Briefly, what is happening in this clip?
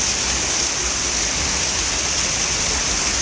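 Heavy rain pouring down steadily onto wet pavement, a constant hiss.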